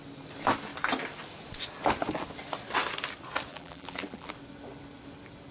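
Handling and footstep noise: a string of sharp, irregular knocks and crunches. It starts about half a second in, is loudest in the first couple of seconds and dies out after about four and a half seconds.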